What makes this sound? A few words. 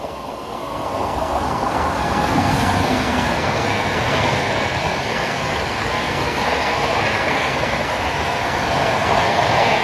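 passing train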